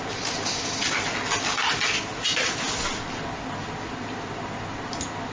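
A few light clicks and knocks of things being handled and set down on a tabletop, the sharpest about one and a half seconds in. After that there is quiet room tone with one faint click near the end.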